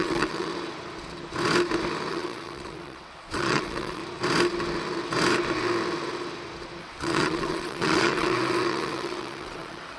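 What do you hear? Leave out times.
BMW 750i's 4.4-litre twin-turbo V8 revved while parked.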